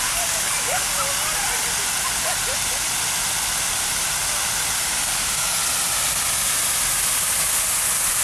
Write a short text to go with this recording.
Recorded with Zoom H4N at the Crown Fountain. It was 78 °F. There were around 20 tourists and visitors at the plaza. Young couples were taking selfies; around 5-6 children were playing in the fountain.